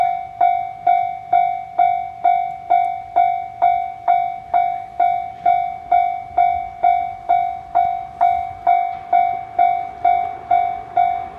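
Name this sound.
level crossing bell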